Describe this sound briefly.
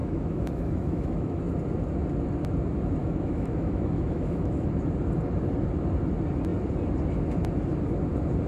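Steady cabin noise of an Airbus A320neo in cruise: a dense, even low rush of airflow and engine noise.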